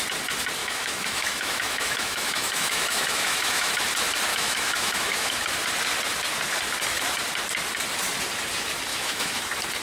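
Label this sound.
spoon and bowl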